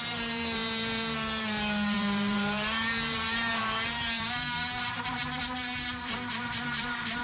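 A small handheld power tool buzzes with a steady whine as its blade cuts into the wooden window joint, finishing an incomplete cut from the original install. The pitch sags briefly about one and a half seconds in as the blade takes load, and a rattling chatter joins from about the middle.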